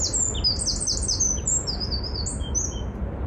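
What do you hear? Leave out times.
A small songbird singing.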